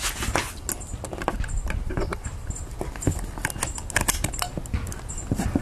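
Irregular clicks and knocks as a car-charger plug is pushed and worked into a 12-volt cigarette-lighter socket splitter, and the hardware is handled on a wooden board.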